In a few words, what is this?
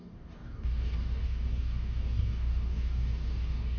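rumble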